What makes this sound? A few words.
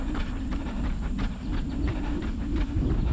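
footsteps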